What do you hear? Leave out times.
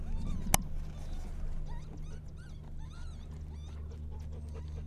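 Coyote-style vocalizing: drawn-out rising-and-falling howl notes.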